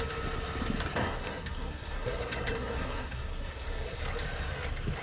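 Off-road vehicle engines running steadily with a low rumble, a whine that comes and goes, and a single sharp knock or clank a little under one and a half seconds in.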